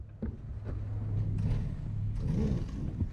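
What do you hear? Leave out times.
Stump grinder's small petrol engine running.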